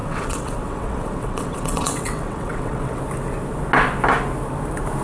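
Two sharp clicks about half a second apart, about four seconds in, over a low steady hum of the recording setup.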